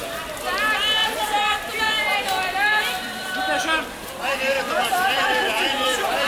Favoriten, Wien, Österreich - farmers market
pitchman on the farmers market, vienna, 10th district - recorded with a zoom Q3